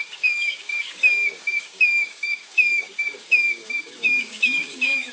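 African grey hornbill calling: a long series of piping, whistled notes, two or three a second, some slurred, that stops shortly before the end.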